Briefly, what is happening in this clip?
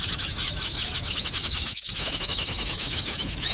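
Bird-lure recording of many small birds chattering, with Eurasian tree sparrows squabbling among them: dense, rapid, high chirping.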